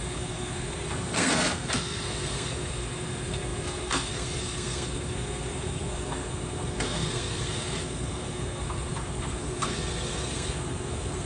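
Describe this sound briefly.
Cordless power tool whirring in short bursts as it backs the 10 mm bolts out of the plastic lower engine cover.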